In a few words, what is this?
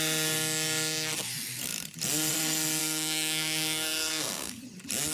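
demolition hammer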